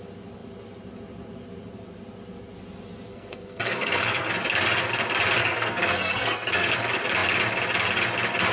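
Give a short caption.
Slotting head on a milling machine running, its ram driving the cutter up and down in a steady repeating stroke as it cuts slots in the bore of a steel gear blank.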